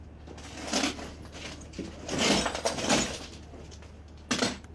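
Press photographers' camera shutters firing in short rapid bursts, four in all, the loudest two in the middle.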